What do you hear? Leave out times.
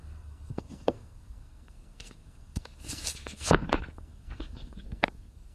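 Handling noise from the camera being moved about.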